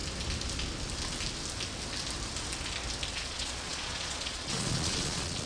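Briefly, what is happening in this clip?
Heavy rain pouring onto wet pavement, a steady dense hiss that swells and eases.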